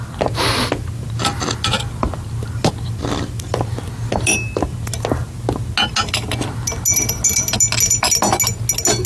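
Tea glasses and dishes clinking: scattered light knocks at first, then a quick run of bright, ringing glassy clinks in the last few seconds.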